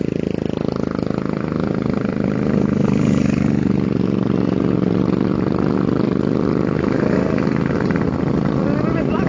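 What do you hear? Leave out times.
Several big-displacement motorcycles riding up a climb in a group past the camera. Their engines run under load, and the engine notes rise and fall as the bikes come and go.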